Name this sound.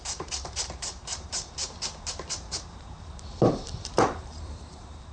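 ratchet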